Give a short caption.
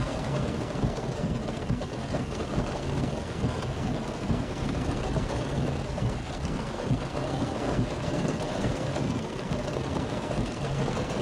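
Heavy rain falling steadily, an even dense hiss with no let-up.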